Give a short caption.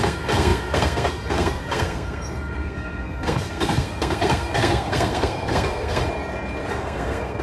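Freight train rolling past close by.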